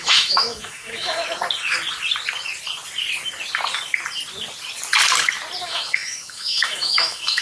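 Small birds chirping in short, scattered calls, with one louder sharp sound about four and a half seconds in.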